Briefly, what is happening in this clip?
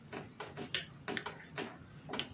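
Steel kitchen knife clicking against a ceramic plate while cutting steamed egg into pieces.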